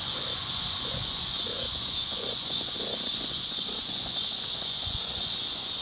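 Steady, high-pitched chorus of summer insects.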